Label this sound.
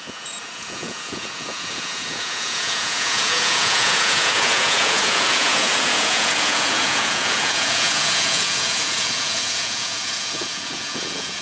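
electric locomotive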